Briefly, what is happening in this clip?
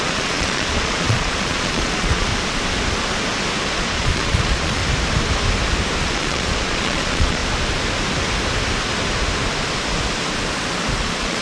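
Steady rush of water pouring over a wide, low rock-ledge cascade on Taughannock Creek. A few brief low bumps stand out.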